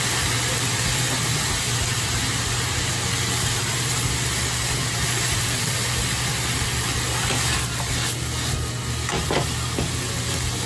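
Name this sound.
frying pan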